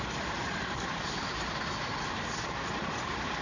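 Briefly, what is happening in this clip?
A fire ladder truck's diesel engine idling steadily close by, with street traffic noise around it.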